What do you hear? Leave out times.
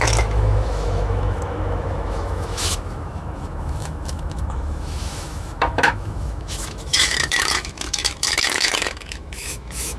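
Aerosol spray-paint can spraying a thin first colour coat of metallic blue onto a plastic part. It goes in many short hissing bursts.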